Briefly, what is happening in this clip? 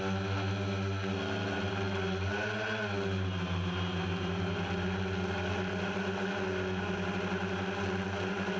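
Small drone's electric motors and propellers humming steadily, heard from the camera on board.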